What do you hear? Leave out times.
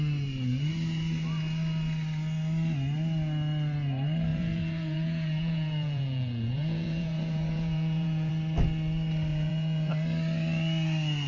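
Two-stroke chainsaw running at high revs as it carves wood.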